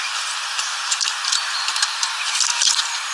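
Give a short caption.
Great tits pecking at sunflower seeds on a feeder tray: irregular sharp taps and clicks of beaks and feet, some in quick runs, over a faint steady hiss.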